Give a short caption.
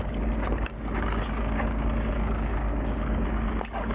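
Fishing boat's engine running steadily under a heavy low rumble, with frequent sharp clicks and crackles throughout.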